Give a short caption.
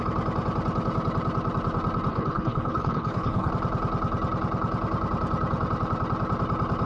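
Small fishing boat's engine running steadily at an even speed, a dense continuous chugging.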